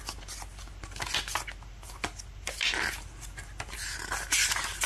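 Pages of a small glossy CD photo booklet flipped through by hand: soft, scattered paper rustles and flicks, with one sharper flick about three seconds in.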